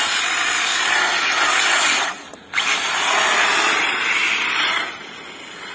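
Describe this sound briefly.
Arrma Kraton 6S electric RC truck running on paving stones.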